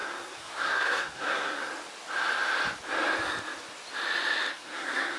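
A man breathing hard close to the microphone, quick regular in-and-out breaths about every two-thirds of a second, winded from walking over rough muddy ground.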